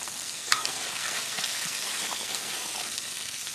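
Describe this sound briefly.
Deep-frying oil sizzling steadily in a large wok around battered onion-and-egg balls.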